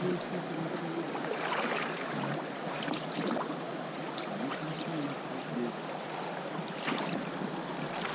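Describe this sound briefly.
Shallow river riffle rushing and burbling around an inflatable PVC boat drifting downstream, with a handful of sharper splashes or knocks.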